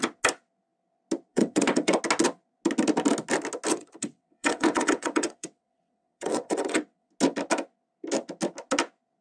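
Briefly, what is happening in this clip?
Small magnetic balls clicking and snapping together as they are set in place, in irregular runs of sharp clicks.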